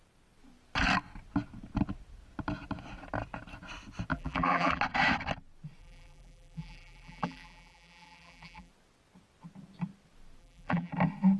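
Scraping, knocking and clattering of objects being handled and set down close by. A long run of it fills the first half, then it quietens, with a few more sharp knocks near the end.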